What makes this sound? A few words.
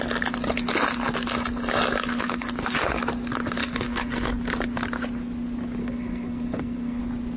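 card pack wrapper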